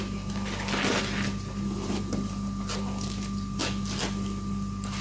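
Coal forge fire crackling, with scattered sharp pops at irregular intervals over a steady low hum.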